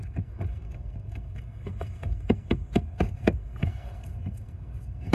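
Hard plastic knocks and clicks of a replacement blower motor being wiggled and lined up in its plastic housing, a quick run of them in the middle and one louder knock near the end.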